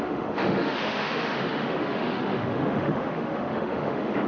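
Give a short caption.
Loud, steady roar of wind and rough sea, with three rushing surges of breaking waves.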